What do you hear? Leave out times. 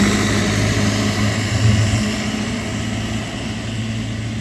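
A motor vehicle passing by.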